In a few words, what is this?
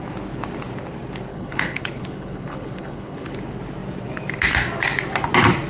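stapler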